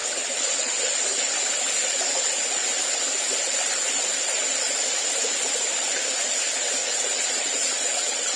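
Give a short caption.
Small rocky forest stream trickling and splashing over stones into a pool: a steady rush of running water.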